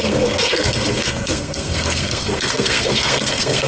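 Wooden spoon stirring and scraping onions and mushrooms around a large aluminium pot, in short repeated strokes over a sizzle from the cooking food.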